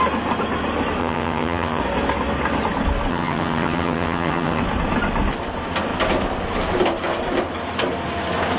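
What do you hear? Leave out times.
Diesel engine of a Shantui DH17C2 bulldozer working under load, its pitch rising and falling slightly.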